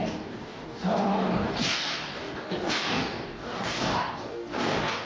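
Several sharp slapping cracks about a second apart from a protection decoy's hand-held stick, swung and struck during bite work with a young Staffordshire bull terrier.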